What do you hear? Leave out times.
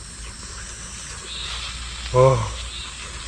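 Steady high-pitched drone of cicadas.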